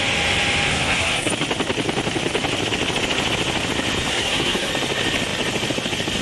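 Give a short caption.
A steady hiss with a thin, steady whistling tone.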